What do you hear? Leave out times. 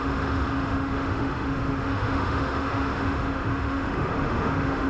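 Jet ski running at a steady speed: a constant engine drone over a rushing hiss of water and air.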